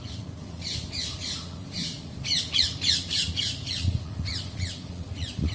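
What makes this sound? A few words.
bird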